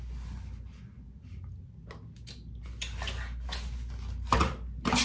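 Small cardboard box of face cream being handled and turned over in the hands: light scratching rustles and small clicks, with a couple of louder knocks near the end.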